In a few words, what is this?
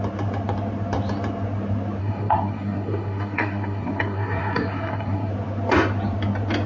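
clicks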